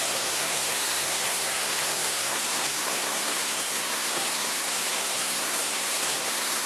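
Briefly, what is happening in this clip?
Steady rushing of a rocky forest stream, an even hiss with no breaks.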